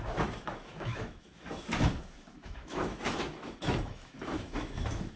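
Rustling scrapes and dull knocks of a soft fabric seat pad and its bag being handled and fitted onto an inflatable boat's bench seat, an irregular run of about two a second, the loudest about two seconds in.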